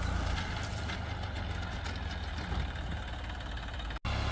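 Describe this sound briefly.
Heavy diesel machinery engine running steadily.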